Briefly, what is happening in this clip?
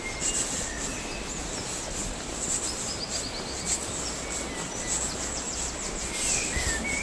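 Water rushing steadily over a low river weir.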